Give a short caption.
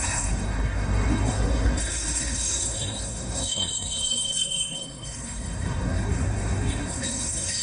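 Florida East Coast diesel locomotive passing close by.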